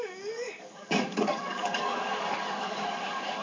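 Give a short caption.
A vase being rubbed and polished by hand, heard from a television's speaker.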